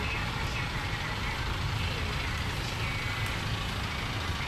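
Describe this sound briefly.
Street traffic: vehicle engines running as a small box truck drives slowly across the intersection, over a steady low rumble.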